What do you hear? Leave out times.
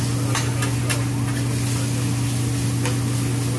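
Food sizzling on a hibachi griddle, with irregular sharp clicks of metal spatulas striking the griddle, over a steady low hum.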